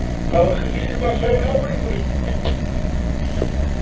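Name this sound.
marine radio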